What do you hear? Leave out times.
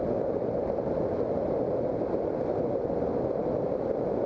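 Steady rush of airflow over a GoPro Hero 3 riding on a Raptor 1600 FPV model plane in flight. It is an even, unchanging noise with no clear motor tone standing out.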